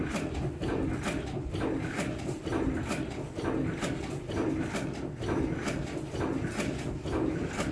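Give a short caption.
Bolt former cold forging machine running: a rapid, even knocking of its strokes over a steady mechanical hum.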